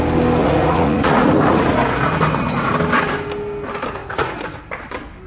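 A skateboard lands hard on concrete about a second in, one loud slap. Its wheels then roll away with a few small clicks, fading out.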